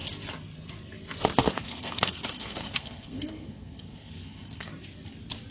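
Live freshly caught fish, snakeheads among them, flopping in a plastic basin: scattered wet slaps and taps against each other and the basin wall, bunched about one to two seconds in and again near the end.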